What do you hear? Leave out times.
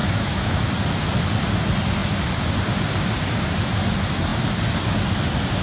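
Waterfall plunging onto rocks: a loud, steady rush of falling water.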